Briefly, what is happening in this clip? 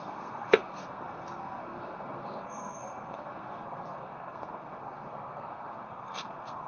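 A knife cutting a jalapeño on a board.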